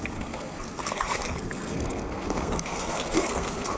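Shallow seawater sloshing and swishing around the legs of a person wading, a steady rough wash of water with no distinct splashes.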